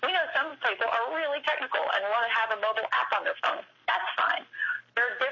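Continuous speech from a webinar presenter heard over a narrow, telephone-like line, with a steady low hum beneath it.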